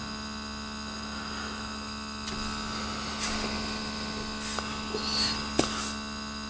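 ArOmis Solum Lux Eros nebulizing diffuser's air pump running with a steady electric hum, with a few faint taps around the middle.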